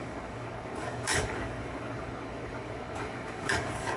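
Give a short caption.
A knife slicing a green tomato by hand over a ceramic plate.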